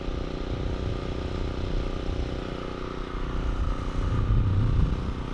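Pressure washer running steadily, its small engine droning under the hiss of the water spray from the wand.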